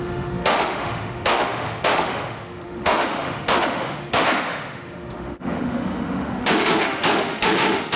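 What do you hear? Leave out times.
Gunshots in a reverberant indoor range.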